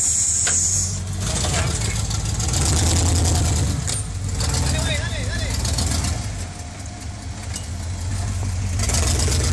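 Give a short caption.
Jeep Wrangler's V8 engine, heard close and loud, revving in surges under load as the Jeep crawls over rocks.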